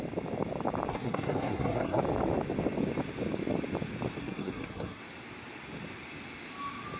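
Freight train of container flat wagons loaded with tank containers rolling past at close range, its wheels clattering and rumbling over the rails. The sound eases off after about five seconds as the passing wagons get quieter.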